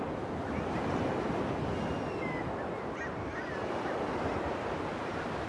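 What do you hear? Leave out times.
Outdoor ambience: a steady rushing noise like wind, slowly swelling and easing, with many small birds chirping and giving short whistles throughout.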